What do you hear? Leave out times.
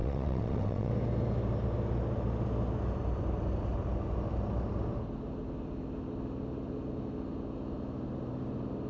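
Vintage semi trucks' diesel engines running steadily at highway speed, with tyre and wind noise.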